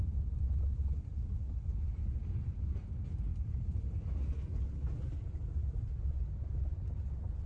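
Car driving across a plank-decked steel truss bridge: a steady low rumble of tyres and road noise, heard from inside the car.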